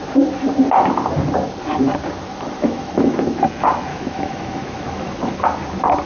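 Fox terrier puppies' claws pattering on a tiled floor, with irregular light taps, knocks and scuffs as they play with a ball on a puppy pad.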